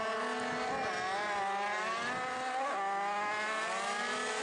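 Two small two-stroke moped engines revving hard at a drag-race start and accelerating away, several engine notes shifting and climbing in pitch together. The sound breaks off sharply about four and a half seconds in, then the revving resumes.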